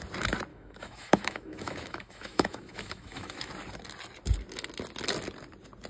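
Plastic mailing bag crinkling and rustling as it is handled, with irregular sharp crackles.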